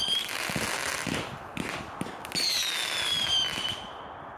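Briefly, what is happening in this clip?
Evolution Fireworks Final Frontier 500-shot firework cake firing: a rapid stream of launch thumps and crackle with many overlapping whistles, each falling in pitch.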